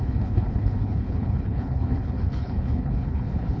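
Steady low hum of background noise inside a parked car's cabin, with no distinct event.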